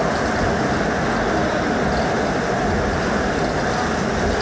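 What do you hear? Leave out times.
Airport Railroad (AREX) electric train running steadily at speed, a loud continuous rumble of wheels on rail and running gear with no change in pitch or level.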